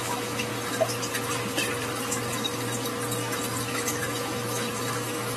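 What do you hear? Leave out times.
Stylus tapping digits on the LG Incite CT810's touchscreen keypad: faint, irregular ticks.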